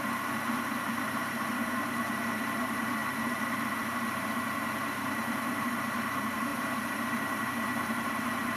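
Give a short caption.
Warco metal lathe running at steady speed, a constant machine hum with a thin high whine, while a boring bar takes a light cut under power feed inside an aluminium blank. No change in pitch or level.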